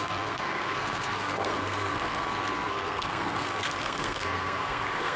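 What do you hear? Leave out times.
Noodles simmering faintly in a pan of water, with scattered small pops and ticks over a steady low hiss and a faint constant tone.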